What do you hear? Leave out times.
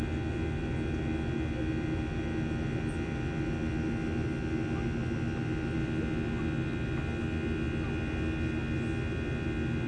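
Steady engine drone and rushing air inside the cabin of a Boeing 737-800 with CFM56 engines: a low rumble with several steady whining tones over it, unchanging in pitch and level.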